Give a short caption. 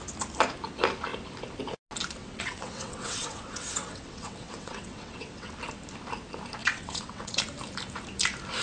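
Close-up mouth sounds of a person eating spicy grilled chicken with sambal: chewing and sucking the meat off the bones, in irregular wet clicks and slurps.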